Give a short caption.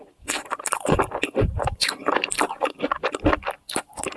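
Close-miked biting and chewing of a cream puff with a crumbly golden top. The chewing is full of sharp little crackles and comes in bouts with short pauses between them.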